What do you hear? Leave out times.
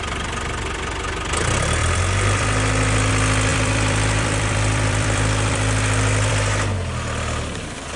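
Ford diesel engine of a 1996 Ford 555D backhoe running, its speed rising and falling.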